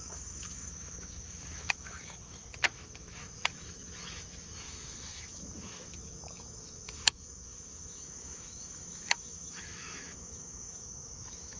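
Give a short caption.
Insects droning steadily at one high, unbroken pitch.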